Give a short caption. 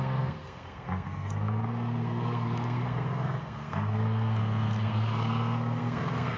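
Diesel semi-truck engines at full throttle on a drag run.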